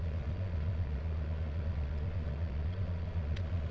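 Steady low mechanical hum with a fine, even pulse, like a motor or engine idling. A faint small click sounds about three and a half seconds in.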